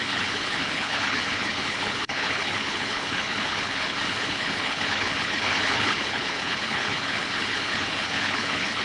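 Steady, even hiss of background noise with a faint hum under it, briefly cutting out a little over one and a half seconds in.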